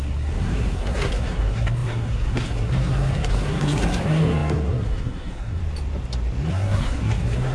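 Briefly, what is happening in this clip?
Off-road 4x4's engine heard from inside the cab, revving up and easing off several times as it crawls over muddy ruts and slopes, with knocks and rattles from the body and suspension.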